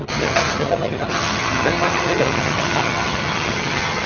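Steady hissing kitchen noise behind a takeout counter that grows stronger about a second in, with faint voices beneath it.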